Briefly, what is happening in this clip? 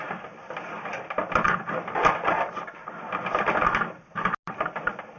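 Sewer inspection camera's push-rod cable being fed by hand down the line, rattling and scraping in irregular bursts.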